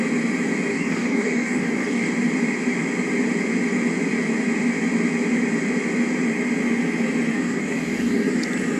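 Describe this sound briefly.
White noise machine running: a steady, unchanging whoosh of noise.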